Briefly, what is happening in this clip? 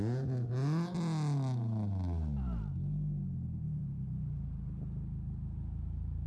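A Scion tC's 2.5-litre four-cylinder engine being revved.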